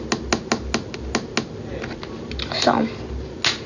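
Fingernails tapping rapidly on a wooden tabletop, a quick run of about nine clicks at some five a second, then one sharper click near the end.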